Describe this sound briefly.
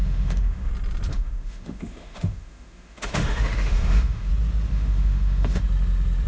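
Ford 7.3 Powerstroke turbo-diesel V8 idling hot.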